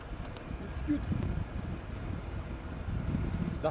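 Wind buffeting the microphone of a bike-mounted camera while riding along a road, a steady low rumble that rises and falls in gusts.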